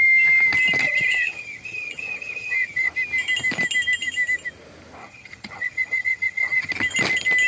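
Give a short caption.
High-pitched whistling at one steady pitch.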